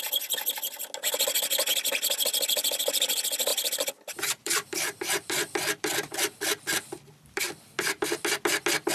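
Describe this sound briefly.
Hand files shaping a birch saw handle: the metal teeth rasp across the wood in quick repeated strokes.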